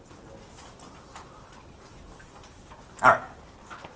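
A quiet room with faint scattered clicks, then one short vocal sound a little over three seconds in, falling in pitch.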